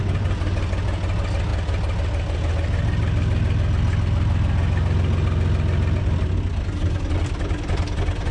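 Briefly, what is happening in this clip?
UTB Universal 445 tractor's four-cylinder diesel engine running steadily at low revs, heard close up from the driver's seat.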